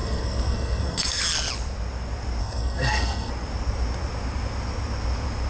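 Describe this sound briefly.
Insects droning steadily in a high buzz over a low rumble on the microphone.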